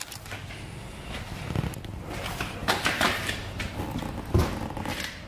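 Cat eating: a run of irregular wet crunching and smacking clicks from chewing, with a heavier knock about four and a half seconds in.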